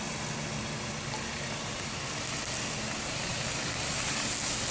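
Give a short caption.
A 2008 Chrysler Sebring's 2.4-litre four-cylinder engine idling steadily, under a steady hiss, with a few faint clicks.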